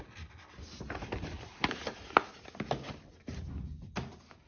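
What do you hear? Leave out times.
Paper rustling and crinkling with many small crackles as printed paper inserts and a folded quick start guide are handled and opened out, and a headset's paper wrapping is rubbed in its cardboard box.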